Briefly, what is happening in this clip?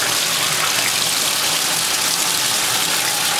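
Water running steadily from a tap into a bathtub.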